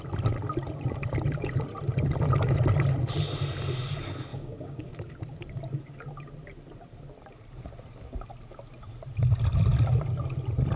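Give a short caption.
Scuba diver's breathing heard underwater.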